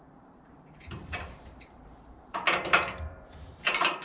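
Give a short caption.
Nut and lock washer being tightened onto a bolt with a small wrench.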